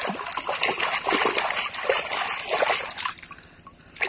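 Water splashing and sloshing as a plastic toy is swished by hand through shallow water to wash off mud. The splashing eases about three seconds in as the toy is lifted out dripping, then picks up again briefly near the end.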